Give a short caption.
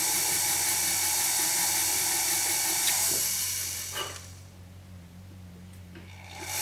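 Rotary handpiece spinning a setting burr, whining steadily as it cuts a seat for a flush-set diamond in a silver cuff.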